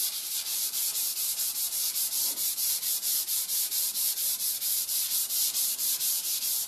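Folded sandpaper rubbed by hand over the primed quarter panel of a car: dry finish sanding of the final primer coat. It makes a steady, rhythmic scratching of quick back-and-forth strokes, about five a second.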